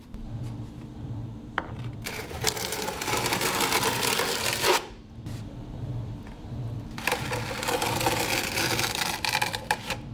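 Steel trowel scraping over mortar as it spreads it across the floor, in two long strokes that start about one and a half seconds in and about six and a half seconds in.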